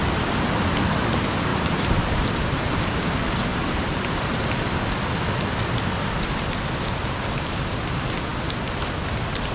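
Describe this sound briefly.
The River Okement in full spate.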